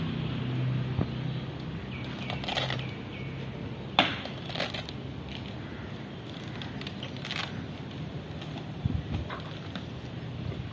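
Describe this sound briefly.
An Asian elephant tearing and snapping leafy branches as it feeds, heard as scattered crackles and crunches of breaking stems and leaves.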